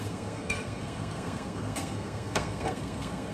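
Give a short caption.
Metal spatula and plastic plate clinking and scraping against a wok as potatoes and chicken are tipped in and stirred.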